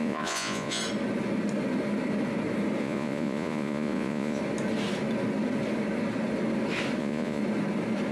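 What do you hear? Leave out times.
Forge burner running with a steady, loud rushing noise.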